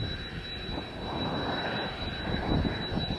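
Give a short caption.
Kawasaki T-4's twin F3 turbofan engines idling as the jet trainer taxis, with a thin steady high whine over a low rumble.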